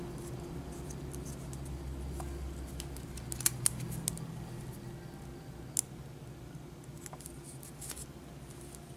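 Enamelled copper wire being wound by hand onto a coil bobbin: scattered light clicks and scratches of the wire and fingers on the spool, with a few sharper clicks in the middle. A steady low hum runs underneath.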